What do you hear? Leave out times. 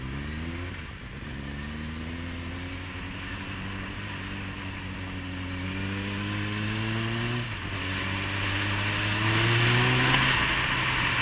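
Motorcycle engine accelerating through the gears: its pitch climbs in each gear and drops back at each of several upshifts.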